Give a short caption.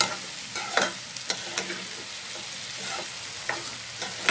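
Sliced mushrooms sizzling in oil in a nonstick kadai while a metal spoon stirs them, with irregular sharp clacks of the spoon against the pan over a steady hiss of frying.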